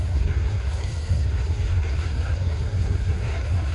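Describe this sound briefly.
Freight train cars rolling past with a steady low rumble, and brief high squeals from the wheels now and then.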